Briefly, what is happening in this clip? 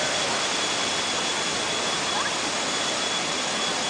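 Steady rushing of white water cascading down a rock-slab waterfall, an unbroken even roar.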